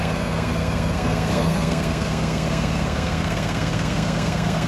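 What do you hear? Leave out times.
Diesel engines of two mini tractors, an Escort Steeltrac and a VST Shakti VT 224, running steadily under load as they pull against each other on a chain in a tug-of-war.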